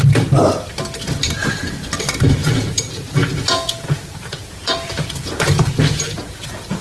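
Rainbow lorikeet bathing in a shallow water dish, splashing and beating its wings in the water in irregular bursts, with a few sharp clicks.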